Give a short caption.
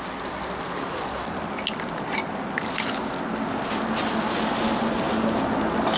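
Egg batter sizzling steadily on a flat-top griddle.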